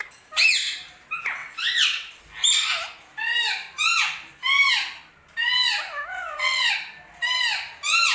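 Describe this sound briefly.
Indian ringneck parakeets calling.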